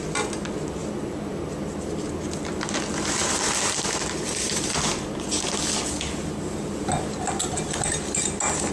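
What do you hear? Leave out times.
A whisk beating a sauce in a glass measuring bowl.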